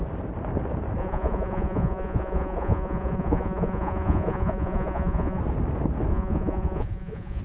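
Wind buffeting an outside microphone over the crackle and rumble of all-terrain tyres rolling on a gravel road as a Subaru Outback Wilderness drives along. Near the end it drops suddenly to a softer, thinner rumble.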